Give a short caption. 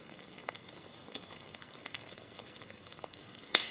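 Fish cooking in soy sauce with garlic leaves in a metal wok, giving a steady hiss. A metal spoon scrapes and knocks against the wok now and then as the pieces are moved.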